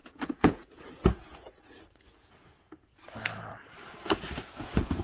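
Latches of a hard plastic tool case snapping open with a few sharp clicks in the first second or so, then the case lid opening and plastic-wrapped contents rustling, with a few knocks of plastic on plastic.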